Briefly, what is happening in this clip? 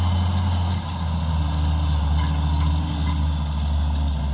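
Case IH 9130 tractor's diesel engine running steadily as it pulls a tillage implement.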